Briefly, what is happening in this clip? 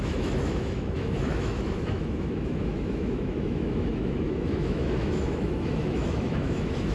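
New York 7 train's R188 subway car heard from inside, running through the tunnel and picking up speed: a steady rumble of wheels and motors that grows louder.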